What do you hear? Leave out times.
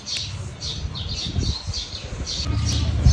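Birds chirping.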